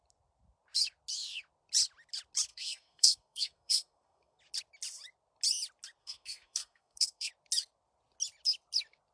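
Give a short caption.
Florida scrub-jay calling.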